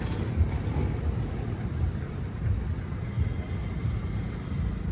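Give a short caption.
Mixed road traffic crossing a railway level crossing.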